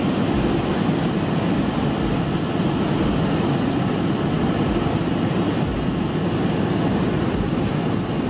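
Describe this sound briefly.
Helicopter cabin noise in flight: the steady, loud drone of the engine and rotor heard from inside the cabin, with faint steady whining tones above it.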